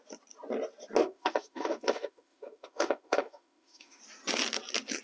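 Plastic front fender liner of a Honda Odyssey being pushed and tucked behind the bumper cover by hand: irregular clicks, knocks and light scrapes of plastic, the sharpest knock about a second in.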